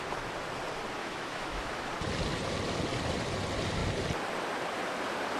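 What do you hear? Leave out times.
Rushing water of a shallow, fast mountain river running over rocks.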